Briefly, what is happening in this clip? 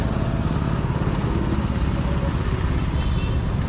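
City street ambience: a steady rumble of traffic and motorbikes with passers-by talking.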